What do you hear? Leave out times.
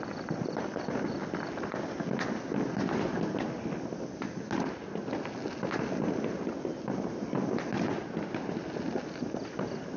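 Many fireworks and firecrackers going off at once.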